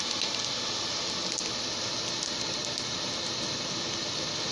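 Steady rushing hiss of a dried coconut-husk fire with a small electric fan blowing air into it, with a few sharp crackles from the burning husk.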